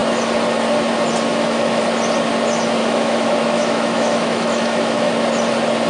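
Steady mechanical hum with a constant low tone, like a running fan or air conditioner, and a few faint, short, high chirps scattered through it.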